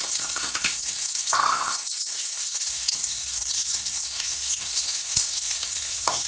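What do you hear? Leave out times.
Bitter melon (nigauri) strips and bacon frying in a pan: a steady sizzle with scattered crackles.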